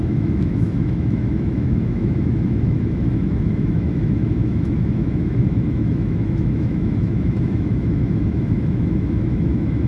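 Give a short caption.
Steady cabin noise of a Boeing 737-800 in flight, heard from a window seat: the even drone of its CFM56 turbofan engines and airflow over the fuselage, deep and constant, with a faint high steady tone above it.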